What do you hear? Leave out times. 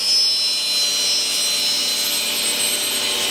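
Vertical panel saw running, its blade ripping about 3 mm off the long edge of an old pine door as the saw head travels along the beam, with dust extraction drawing on the saw head; a steady machine noise with a high hiss.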